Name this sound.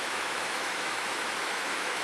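rain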